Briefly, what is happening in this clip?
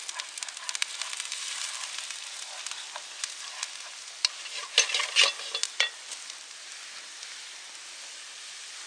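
Chopped onion sizzling in oil in a wide pan.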